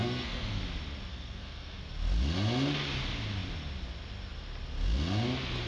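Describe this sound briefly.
Ford Probe GT exhaust, fitted with headers, a resonated test pipe and a Borla cat-back, idling steadily.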